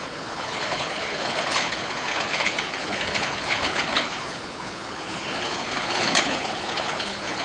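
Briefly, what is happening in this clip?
Plastic baby walker rolling on a hardwood floor: a continuous rattling rumble of its wheels that swells and fades as it moves.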